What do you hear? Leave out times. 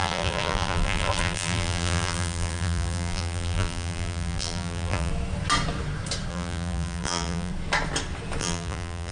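Rice papad deep-frying in hot oil in a metal kadhai.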